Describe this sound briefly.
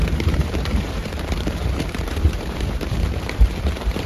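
A long roll of thunder rumbling under heavy rain drumming on the fabric of a Seek Outside Cimarron Light pyramid tent, heard from inside the tent.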